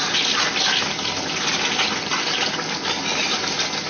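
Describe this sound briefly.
Chicken and jackfruit curry simmering and sizzling in a cast-iron kadai while a spatula stirs it, with scattered sharp knocks and scrapes of the spatula against the pan.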